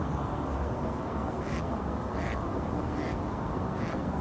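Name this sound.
duck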